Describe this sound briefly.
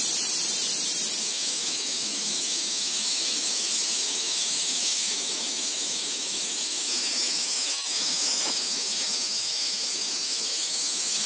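High-pressure water jet from a pressure-washer lance hissing steadily as it sprays the metal of a JCB 3DX backhoe loader.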